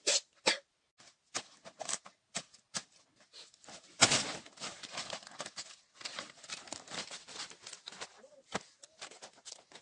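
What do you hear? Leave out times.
Leaves being handled.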